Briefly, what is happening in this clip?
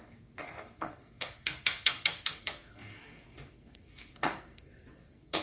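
Sharp clicks and knocks of tools and metal parts being handled while a gas cooktop is fitted into a countertop: a quick run of about half a dozen knocks.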